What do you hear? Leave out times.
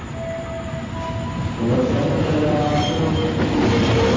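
CC206 diesel locomotive approaching with a steady rumble of engine and wheels.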